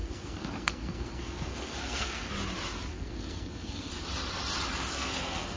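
Tissue paper wrapping rustling and crinkling as it is gathered up by hand, in soft uneven swells, with one light tap a little under a second in.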